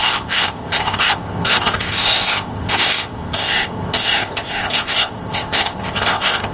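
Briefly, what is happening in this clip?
Metal tongs scraping and rubbing across the ridges of a grill skillet in many quick, irregular strokes as butter is worked into a pan sauce. A steady low hum runs underneath.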